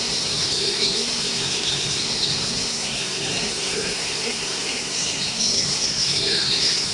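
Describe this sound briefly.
Dawn chorus of several songbirds singing together: quick chirps and trills overlapping, busiest in two spells.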